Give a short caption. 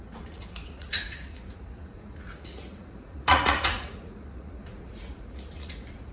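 Eggs being cracked against the rim of a small bowl.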